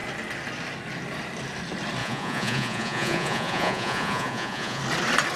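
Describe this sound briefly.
Battery-powered TrackMaster toy trains running on plastic track: a steady motor whine with the rattle of wheels on the track.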